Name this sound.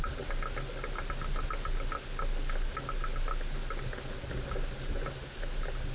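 4x4 vehicle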